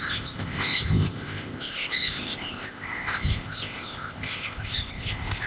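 A flock of nanday parakeets feeding on the ground, giving repeated high-pitched calls, one or two a second and sometimes overlapping.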